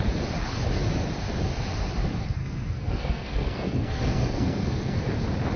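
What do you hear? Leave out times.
Wind buffeting the microphone during a fast downhill snowboard run, with the board hissing and scraping over the snow, swelling and easing as it turns.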